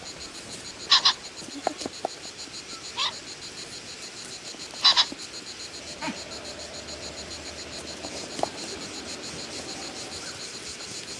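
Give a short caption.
A steady high insect buzz.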